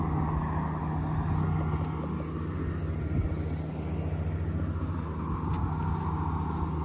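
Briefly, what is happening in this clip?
A steady low mechanical hum with a softer rush above it that swells and fades.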